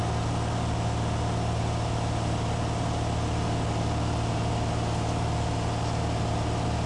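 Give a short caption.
Single-engine piston light aircraft's engine and propeller droning steadily in cruise, heard inside the cabin.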